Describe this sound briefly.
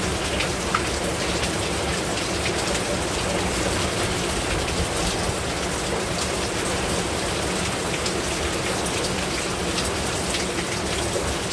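Heavy rain falling steadily on a rooftop, a dense patter of drops.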